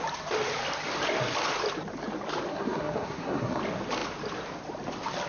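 Water splashing and sloshing as a swimmer moves her arms and legs in a test tank, with a few louder splashes in the first two seconds.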